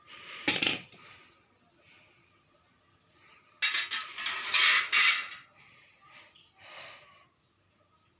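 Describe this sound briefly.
Painted sheet-metal ceiling-fan blades being handled on a tile floor, clinking and scraping in several short bursts.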